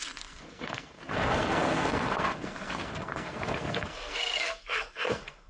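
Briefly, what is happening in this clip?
Plastic tarp crinkling and rustling as it is unfolded and pulled over a wooden pole frame, in several bursts with short pauses between, and a sharp knock or two.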